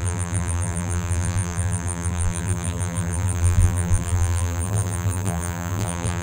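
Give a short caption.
Insects chirping in a fast, even, high-pitched pulse that keeps on steadily, over a low rumble.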